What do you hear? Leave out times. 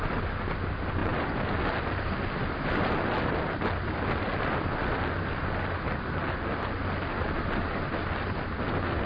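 Steady wind noise rushing over the microphone, an even hiss that runs without a break.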